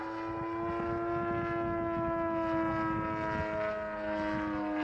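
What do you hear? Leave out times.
ZDZ 180 petrol engine and propeller of a large Extra 260 aerobatic model aeroplane in flight.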